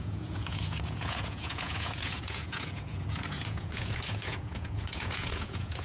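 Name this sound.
paper rustling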